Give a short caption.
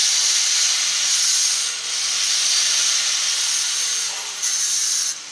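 Small angle grinder grinding metal.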